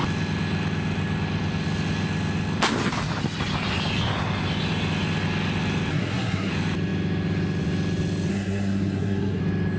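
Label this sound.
howitzer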